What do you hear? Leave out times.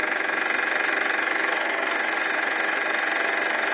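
Super 8 film projector running steadily: an even mechanical whir from its motor and film transport, strongest in the upper middle with no bass.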